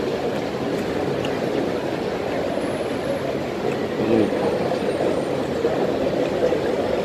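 Steady background din of a hawker food centre, an even wash of noise with a faint voice briefly heard about four seconds in.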